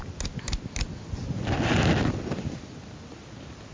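A steel paperclip stroked repeatedly against a magnet to magnetize it, clicking about four times a second, stopping about a second in; a brief soft rustle of handling follows.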